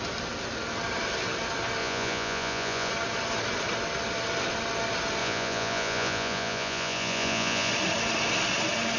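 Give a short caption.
Portable rail-mounted log saw running as it rips lengthwise through a large log: a steady machine drone with a few faint steady tones, shifting in tone abruptly several times.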